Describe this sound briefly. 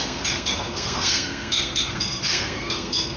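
Rubbing and rustling noise in two stretches, with a scatter of sharp clicks between them.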